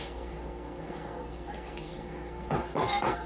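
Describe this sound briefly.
Kitchen utensils and dishes clinking and knocking during cooking.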